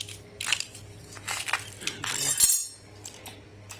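Steel parts clinking and rattling together as the press tooling is lined up over a bushing, with one sharper metallic knock about two and a half seconds in.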